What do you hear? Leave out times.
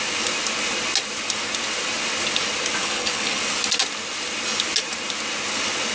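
Irregular small clicks and ticks of soldering work on an instrument-cluster circuit board: iron tip and solder wire tapping on the connector pins. Some clicks come singly and some in quick clusters, over a steady faint hiss.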